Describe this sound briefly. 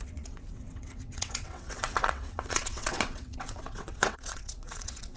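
Crinkling and rustling of a Num Noms blind-bag wrapper and its folded paper checklist being handled, in irregular crackly bursts.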